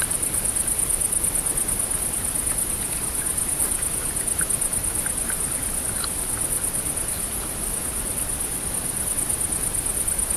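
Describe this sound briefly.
Steady high-pitched chirring of crickets or bush-crickets at night.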